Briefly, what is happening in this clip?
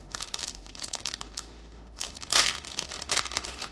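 A foil Pokémon booster-pack wrapper being torn open and crinkled by hand.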